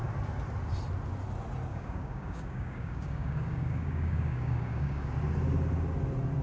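Low rumble of a motor vehicle passing, growing louder through the middle and fading toward the end.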